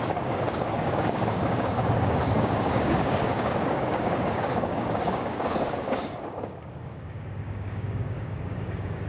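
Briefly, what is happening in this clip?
Freight cars rolling past at speed with a clickety-clack of wheels over the rails.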